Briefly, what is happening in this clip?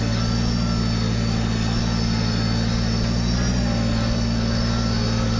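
Kubota BX1880 compact tractor's three-cylinder diesel engine running steadily at an even speed while the tractor is driven, with a thin high whine over the engine note.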